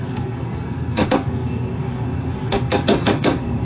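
Small plastic acrylic paint containers clicking and knocking together as they are handled and picked through. Two clicks about a second in, then a quick run of about six clicks near the end.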